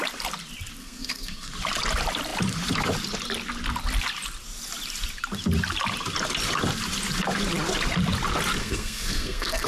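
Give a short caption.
Canoe paddles dipping and pulling through water, with irregular splashes and knocks.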